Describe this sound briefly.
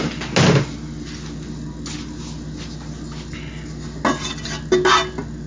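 Kitchenware clattering.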